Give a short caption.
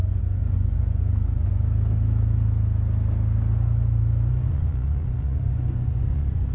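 Side-by-side utility vehicle's engine running while riding.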